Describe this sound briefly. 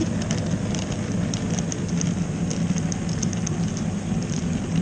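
N-scale model train running on the layout track: a steady motor hum with fine, rapid clicking of the wheels on the rails.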